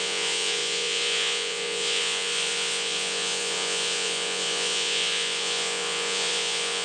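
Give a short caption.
Pressure washer running, very noisy: a steady pump hum with a fast low pulsing under the hiss of the water jet. The jet is blasting the reclaimer-softened emulsion stencil out of a screen-printing screen's mesh. It starts just after the opening.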